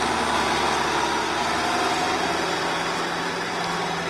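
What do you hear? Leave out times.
Kubota L5018 tractor's diesel engine running steadily under load while it drives a rotary tiller through the soil.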